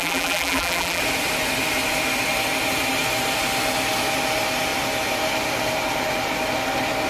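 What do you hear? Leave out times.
Band sawmill running, its blade sawing lengthwise through a large log.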